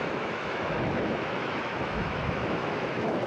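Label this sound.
jet engine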